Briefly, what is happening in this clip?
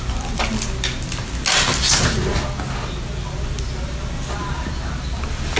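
Crafting materials being handled on a worktable.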